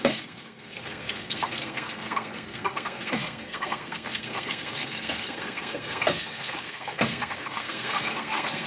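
Loose coins clinking and sliding in a Coinstar coin-counting machine's tray as it is tipped and the coins are pushed in by hand, with several sharper metal clacks standing out.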